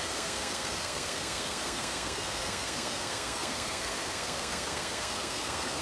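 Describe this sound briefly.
Twin waterfalls pouring down rock slabs into a pool: a steady, even rush of falling water with no change in level.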